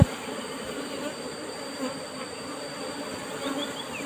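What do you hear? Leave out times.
Asian honey bees (Apis cerana) buzzing steadily around their broken-open nest as its comb is cut out.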